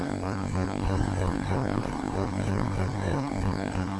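Steady electrical mains hum with a hiss underneath, unchanging throughout.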